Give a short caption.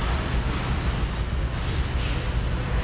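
Steady low rumble of a river's flowing water, with a few sharp clicks.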